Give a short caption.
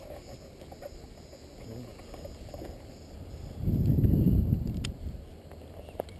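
Paragliding harness and gear being handled close to a helmet camera's microphone.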